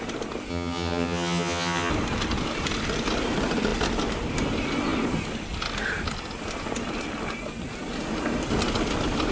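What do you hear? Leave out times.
Mountain bike riding down dirt singletrack: continuous tyre rolling noise with the bike clattering and rattling over bumps and roots.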